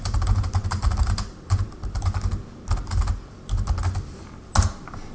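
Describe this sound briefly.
Computer keyboard being typed on: a quick run of keystrokes entering a terminal command.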